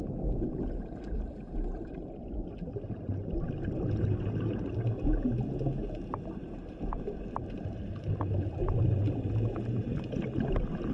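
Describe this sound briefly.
Scuba regulator breathing underwater.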